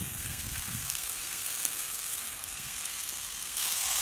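Chopped tomatoes, garlic and ginger sizzling on a hot flat iron pan over a wood fire: a steady hiss that grows louder near the end.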